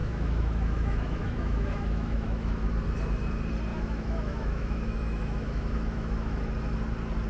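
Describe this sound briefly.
Busy street ambience: a steady engine hum and low rumble, with people talking in the background.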